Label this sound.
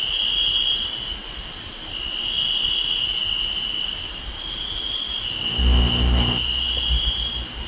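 cricket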